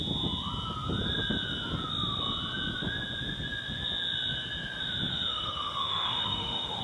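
An emergency siren wailing: one slow rise in pitch about half a second in, held high for a few seconds, then a long falling glide toward the end. It sounds over a steady low rumble and a steady high hum.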